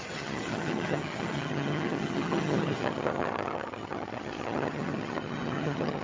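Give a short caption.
Double-stack intermodal container freight train rolling past at close range, its steel wheels rumbling and clicking over the rails in a steady, dense clatter.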